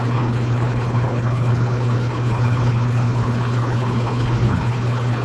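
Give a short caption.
Electric motor of an automatic copper wire stripper running with a steady hum.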